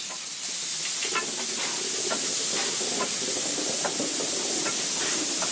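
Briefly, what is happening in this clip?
Narrow-gauge steam locomotive standing with steam hissing steadily from around its cylinders.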